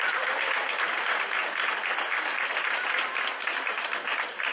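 Audience applauding, many hands clapping, the applause thinning out toward the end.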